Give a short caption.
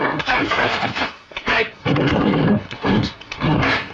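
Cats yowling and caterwauling while they fight.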